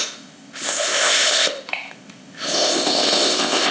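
Coffee slurped from a cupping spoon: two slow, airy sucks of air and coffee, each lasting about a second, with a short click between them. These are deliberately slowed cupping slurps that spray the coffee across the palate.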